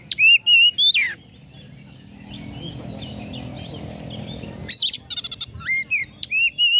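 Oriental magpie-robin singing two loud phrases of whistled, upward-slurred notes, the second opening with a quick run of clicking notes. Fainter chirping fills the gap between the phrases.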